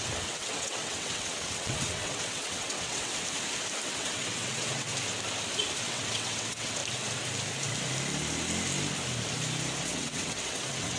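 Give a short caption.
Heavy rain pouring steadily onto a wet road, a constant even hiss.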